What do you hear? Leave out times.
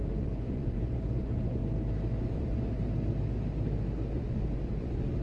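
Steady drone of shipboard machinery: a deep low hum under an even rumble.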